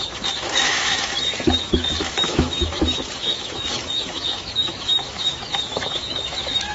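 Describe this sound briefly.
Ducklings feeding in a plastic basin: soft pecking and tapping of their bills on grain and plastic.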